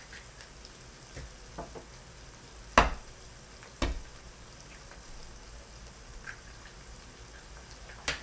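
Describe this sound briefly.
Chinese sausage and onions frying faintly in a pan while eggs are cracked one after another: about six sharp cracks spread through.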